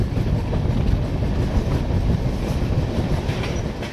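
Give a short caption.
Passenger train coach running on the track: a steady rumble with wheels clattering over rail joints.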